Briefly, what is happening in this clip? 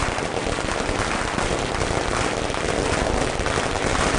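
Long strings of firecrackers going off in an unbroken, rapid crackle of small bangs.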